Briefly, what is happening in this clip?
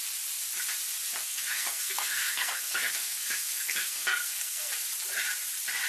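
Pigeon meat sizzling in a large wok while a metal spatula scrapes and clacks rapidly against it in stir-frying.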